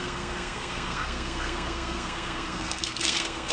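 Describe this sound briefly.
A few short clicks and scrapes of spoons against a stainless-steel mixing bowl as chocolate frosting is scooped onto cookie dough, over a low steady room hum.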